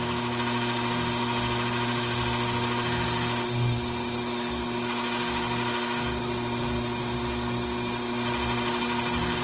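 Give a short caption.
Electric potter's wheel motor running with a steady hum as the wheel spins.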